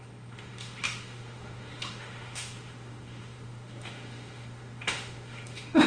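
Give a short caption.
Close-up eating sounds: snow crab leg shells snapped and cracked by hand, lip smacking and plastic bags crinkling. It comes as a scatter of short sharp cracks and clicks.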